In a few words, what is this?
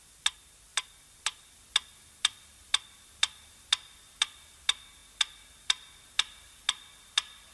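ticking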